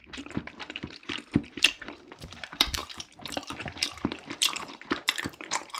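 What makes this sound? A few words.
tapioca pearls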